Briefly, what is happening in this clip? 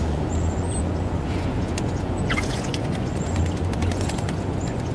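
American robins bathing in shallow water, splashing and fluttering their wings in short spells several times.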